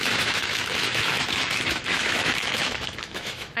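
Clear plastic packaging bag crinkling as a plastic toothed headband is pulled out of it, a dense run of crackles that stops near the end.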